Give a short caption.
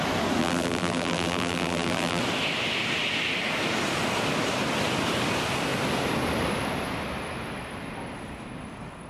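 Shinkansen high-speed trains running through a station without stopping at about 300 km/h.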